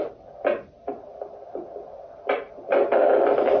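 Portable 8 MHz vascular Doppler (Edan SonoTrax) turned up to full volume, its speaker giving a steady low hum with short scratchy whooshes as the gelled probe is handled, then a longer, louder rush in the second half. The probe is not yet over an artery, so this is noise rather than a pulse.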